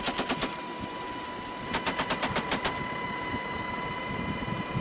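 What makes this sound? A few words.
machine gun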